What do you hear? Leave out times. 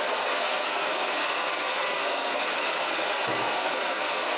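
Samsung WF8804RPA front-loading washing machine filling with water for the main wash of its hand-wash 30 programme: a steady rushing hiss of water through the inlet valve and detergent drawer that starts abruptly.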